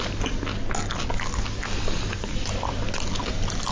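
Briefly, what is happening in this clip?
Close-miked biting and chewing of a chicken burger, with dense, irregular crunches and crackles as the bun and chicken are bitten and chewed.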